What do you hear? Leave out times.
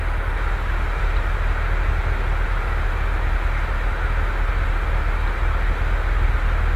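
Steady low hiss over a constant low hum, with no distinct knocks or rattles: faint background noise.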